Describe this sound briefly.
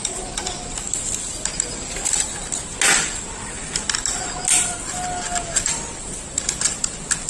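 Irregular sharp clicks and light metal taps of a 2.5-inch laptop hard drive and a small screwdriver being handled, with a few faint short squeaks.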